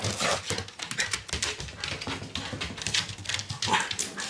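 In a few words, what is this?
dog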